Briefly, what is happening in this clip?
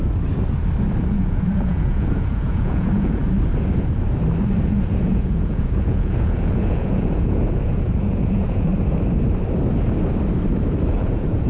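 Steady wind rushing over the microphone of a camera mounted outside a moving Chevrolet Tavera, over the low rumble of the car and its tyres on the road.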